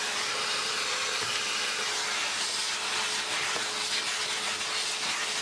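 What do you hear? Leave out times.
A vacuum cleaner running steadily with a constant hum, its hose nozzle sucking loose dirt and debris off the casing of an old upright vacuum cleaner.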